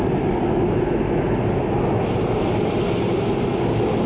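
Subway train running through a tunnel, heard from inside the car: a steady rumble, with a high wheel squeal setting in about one and a half seconds in.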